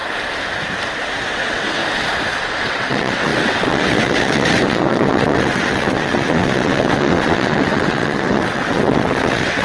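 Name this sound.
waves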